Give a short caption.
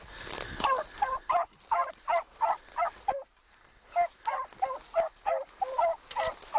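Beagles giving tongue on a rabbit's scent.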